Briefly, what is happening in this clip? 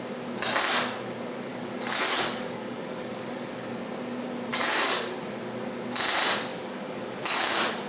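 An electric welder humming steadily.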